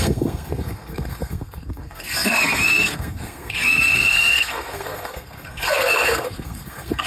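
Cordless drill turning a hand ice auger into lake ice, run in four short bursts. Each burst's motor whine drops in pitch as it starts and then holds steady, with quieter grinding of the auger in the ice between bursts.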